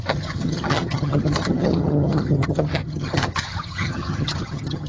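Wind buffeting the microphone aboard a small fishing boat at sea, a constant low rumble, with scattered short knocks and clatter from the catch and gear being handled in the wooden fish box.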